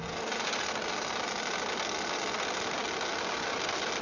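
Turbocharged Suzuki Hayabusa drag motorcycle engines running steadily at idle on the starting line, loud and rough.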